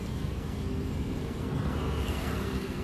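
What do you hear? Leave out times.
Road traffic: a steady low rumble of passing vehicle engines and tyres.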